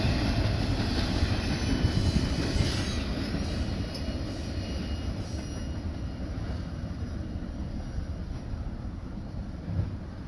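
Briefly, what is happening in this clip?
Double-stack intermodal freight cars rolling past on the mainline.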